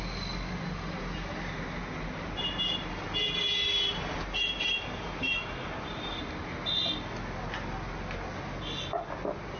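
Steady background rumble of road traffic with short high toots of vehicle horns, and two sharp clicks about nine seconds in from a screwdriver working on the metal rotary hook assembly of a sewing machine.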